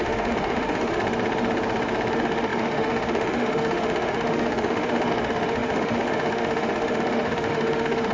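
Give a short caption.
Film projector running: a steady mechanical whirr with a constant hum.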